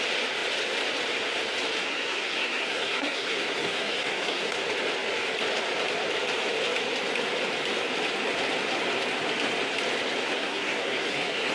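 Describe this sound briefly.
Model railway goods train running on the layout: a steady hissing rumble of the wheels and motor on the track.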